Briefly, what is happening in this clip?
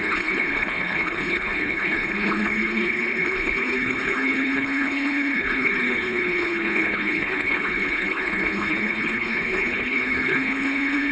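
Mini sprint race car engine heard from the cockpit at racing speed.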